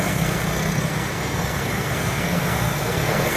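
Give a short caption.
Road traffic running steadily past.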